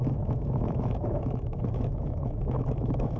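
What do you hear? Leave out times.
Wind buffeting the microphone of a handlebar-mounted camera on a mountain bike, with tyres rumbling and the bike rattling over a bumpy dirt trail.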